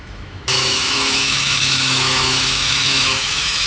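Electric miter saw running and cutting wood: a loud steady hiss over a motor hum that starts abruptly just under a second in.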